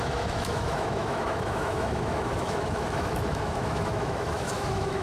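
Wind rushing over the microphone, with tyre and road noise, from an e-bike riding at close to 30 mph, and a faint steady whine underneath.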